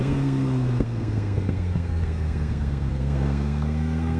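Motorcycle engine heard from on board, running steadily, with a single click about a second in; in the second half its pitch climbs gradually as the bike accelerates. Wind rush runs underneath.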